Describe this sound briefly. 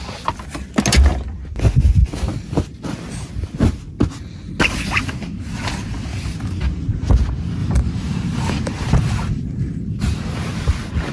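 Sleeping bag and bedding being gathered and shoved around in a pop-up camper tent: steady fabric rustling broken by scattered sharp knocks and thunks.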